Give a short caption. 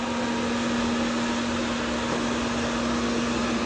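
Robot vacuum cleaner running with a steady motor hum as it drives across a wooden floor.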